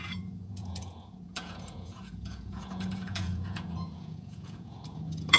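Metal tongs clicking and scraping against a kettle grill's wire grate as a steak is turned, with two sharp, loud metallic clanks near the end.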